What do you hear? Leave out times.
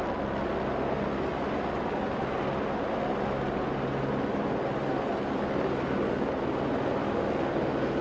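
Light helicopter running steadily as it flies in and comes down to land, with its steady rotor and engine noise.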